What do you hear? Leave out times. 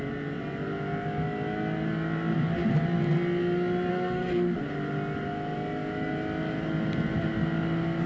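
A Porsche race car's engine, heard from inside the cockpit under hard acceleration.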